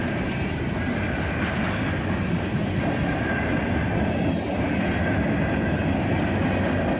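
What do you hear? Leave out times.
Freight train of covered hoppers and tank cars rolling steadily past at a grade crossing: a loud continuous rumble of wheels on rail, with a steady high ringing tone above it.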